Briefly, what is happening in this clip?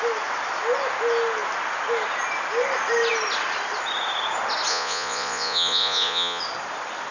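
Garden birds: small birds give short, high chirps here and there throughout.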